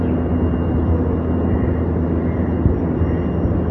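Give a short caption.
Honda B16A 1.6-litre DOHC VTEC four-cylinder engine idling steadily, swapped into an old Honda Civic.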